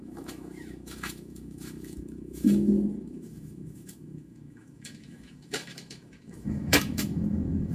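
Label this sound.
baby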